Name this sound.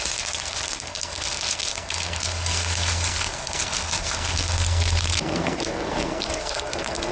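ducks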